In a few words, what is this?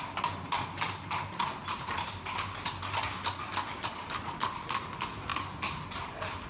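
horse hooves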